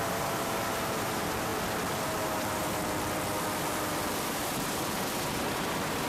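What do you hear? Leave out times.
Powered parachute's engine and propeller running steadily in flight, heard loud from on board with a constant rush of wind noise.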